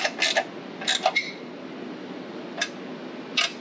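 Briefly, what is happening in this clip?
Ratcheting hand driver clicking in several short runs as it tightens the bolts of a small engine's recoil starter cover.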